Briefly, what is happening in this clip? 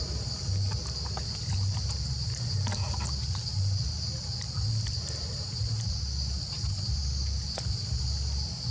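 Insects chirring in one steady, high-pitched drone, over a fluctuating low rumble of wind on the microphone, with a few faint ticks.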